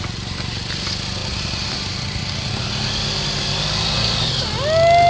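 Motorcycle engine idling with a low, steady rumble. About four seconds in, a dog lets out a long, high whine that holds one pitch and is the loudest sound.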